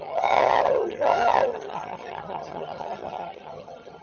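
Two loud sung-out voice calls in the first second and a half, the tail of a festive chant, then a crowd of people chattering.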